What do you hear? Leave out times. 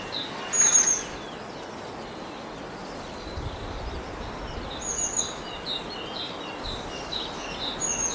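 Small songbirds singing against a steady outdoor hiss.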